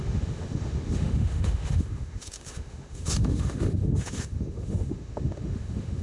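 Wind rumbling on the microphone, with three short scraping sounds a little under a second apart in the middle.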